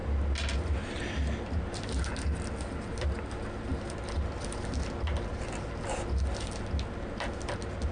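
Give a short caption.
Small plastic figure parts and packaging handled on a wooden desk.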